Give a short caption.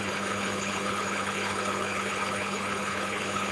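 Mini lathe running at a steady speed with a constant motor hum as the cutting tool turns down the body of a small metal nut.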